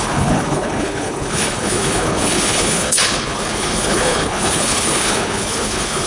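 XKNC-100GL CNC lathe cell with its RT03 loading robot running: a steady machine hum with several short hisses, and one sharp clack about three seconds in.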